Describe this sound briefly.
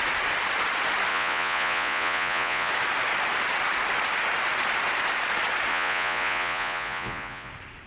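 Concert hall audience applauding, welcoming the conductor onto the podium before the performance.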